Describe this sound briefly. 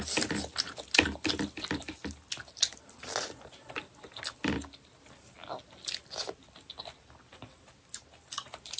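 A person eating fish curry close to the microphone.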